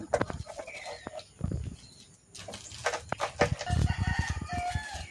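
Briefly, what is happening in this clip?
Loose chainsaw chain clinking and rattling as it is picked up and handled, with thumps on the floor.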